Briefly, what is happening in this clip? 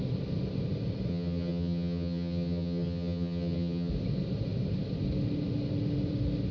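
Airliner cabin noise during pushback from the gate.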